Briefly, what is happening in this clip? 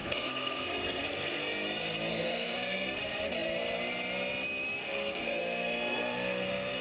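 Porsche 991 GT3 Cup race car's flat-six engine heard from inside the cockpit, accelerating hard at full throttle. The pitch climbs steadily and drops back at each upshift, several times.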